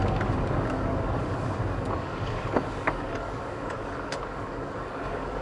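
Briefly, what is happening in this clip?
Car driving on city streets: steady engine and tyre road noise.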